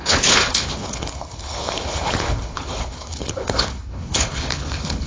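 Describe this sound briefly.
Scrapes, clinks and rustling as a garage door extension spring and its hardware are handled and hooked up by hand.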